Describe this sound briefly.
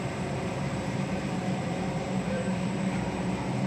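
Steel wire rope tubular stranding machine running: a steady, loud mechanical drone.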